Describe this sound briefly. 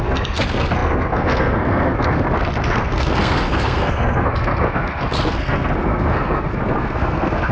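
Heavy wind buffeting on a bike-mounted action camera's microphone as the rider moves at race speed, a continuous low rumble with scattered sharp clicks and knocks over it.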